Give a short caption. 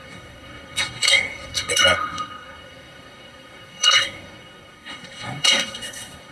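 Steel spoon clinking against a glass mug while ingredients are spooned in: about four sharp clinks with a brief ring, plus a few lighter taps.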